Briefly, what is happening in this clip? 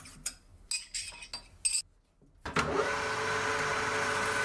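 A few knocks and clicks as the cast iron blank is set in the lathe chuck.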